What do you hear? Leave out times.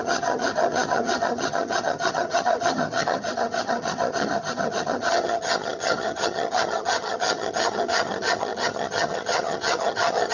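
Hand file rasping across a walnut gunstock's pistol grip in quick, even strokes.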